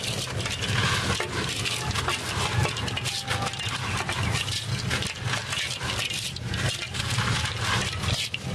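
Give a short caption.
Hands crushing and crumbling dry dirt clumps in a metal tub: continuous close-up gritty crackling and crunching, with grains and powder running through the fingers onto the pile.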